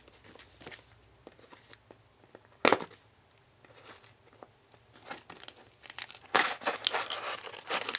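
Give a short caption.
A plastic mailer and small cardboard box being cut with scissors and torn open.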